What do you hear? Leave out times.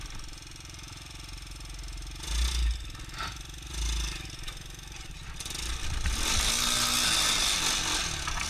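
Small ATV (quad) engine running as the quad rides along a snowy track, with a low rumble and hiss throughout.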